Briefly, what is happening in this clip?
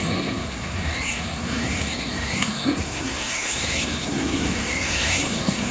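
Insects calling in a late-summer chorus.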